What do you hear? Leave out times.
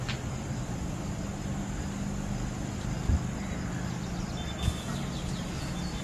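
Steady low mechanical hum.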